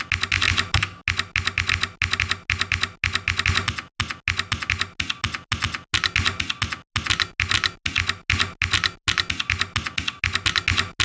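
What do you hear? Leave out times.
Typing on a computer keyboard.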